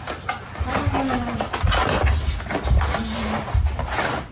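Cardboard box being torn apart by hand: a run of ripping, creasing and rustling with sharp cracks, loudest about two seconds in, and two brief low squeaks.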